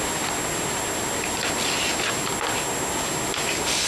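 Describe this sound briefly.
Light clicks and taps of boxed product packaging, windowed display boxes, being set down and lined up against each other on a table: a handful of short separate knocks at uneven intervals.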